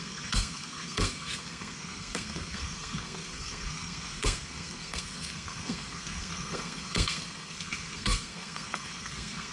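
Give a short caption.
Young mai rai bamboo shoots being snapped off, heard as about six sharp cracks at irregular intervals with a few fainter snaps between. A steady high insect drone runs underneath.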